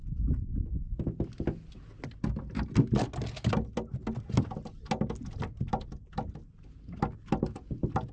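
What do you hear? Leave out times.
Irregular clicks, knocks and rustling from a fish grip and hands unhooking small horse mackerel from a sabiki rig. The handling comes in busier stretches with sharp taps between.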